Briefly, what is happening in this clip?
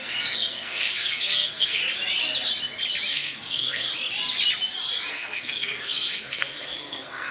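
Many birds chirping and calling at once: a dense chorus of short, high, overlapping chirps and twitters.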